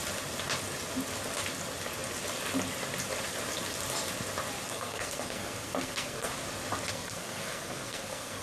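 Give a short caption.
Sliced onions sizzling steadily in hot oil in a karai, at the stage where they are stirred until their juice cooks off. A spatula stirs them, scraping and clicking against the pan a dozen or so times.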